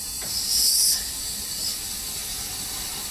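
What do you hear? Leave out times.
Two sharp clicks.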